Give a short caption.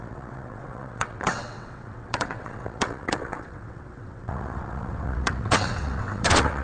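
Skateboard sounds: wheels rolling on concrete and sharp clacks of the board and trucks striking the concrete and a metal flat bar.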